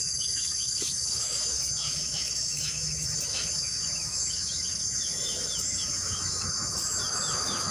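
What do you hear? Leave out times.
A steady, high-pitched chorus of night insects.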